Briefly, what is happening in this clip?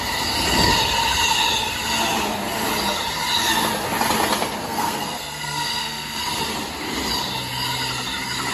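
Long container freight train hauled by an EF210 electric locomotive passing at speed.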